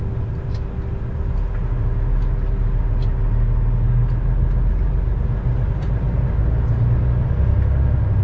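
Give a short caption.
Engine and road noise of a heavy vehicle heard from inside its cab while driving, a steady low rumble.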